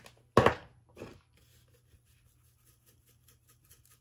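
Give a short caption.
Seasoning shaken from a shaker onto raw pork chops in a glass dish: light clicking and tapping.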